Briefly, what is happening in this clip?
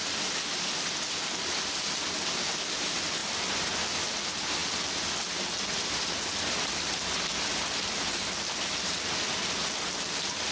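Heavy rain mixed with hail coming down in a steady, dense hiss on the ground and plants.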